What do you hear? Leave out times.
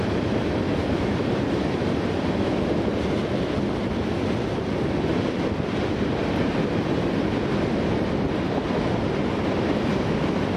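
Freight train cars, tank cars and covered hoppers, rolling past on the track: a steady rumble of steel wheels on rail that holds at an even level throughout.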